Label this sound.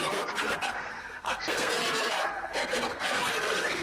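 male voice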